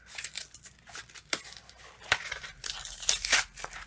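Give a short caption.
A new pack of Chibitronics LED sticker lights being torn open by hand, with crinkling of the packaging and scattered sharp clicks in irregular bursts.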